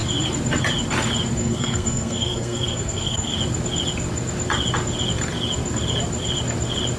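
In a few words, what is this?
cricket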